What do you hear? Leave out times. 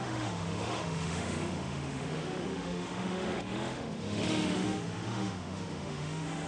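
Several speedway race cars lapping a dirt oval track, their engines revving up and easing off as they run through the turns and pass by.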